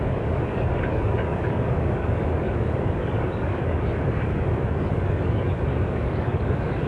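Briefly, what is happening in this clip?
Steady low rumble of a long freight train moving along a curving mountain line, heard from a distance.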